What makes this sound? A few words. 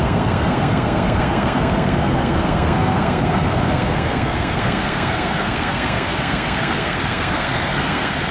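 waterfall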